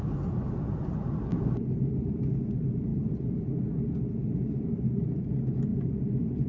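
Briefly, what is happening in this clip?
Airbus A330-200 cabin noise in flight: a loud, steady low rumble with a few faint clicks.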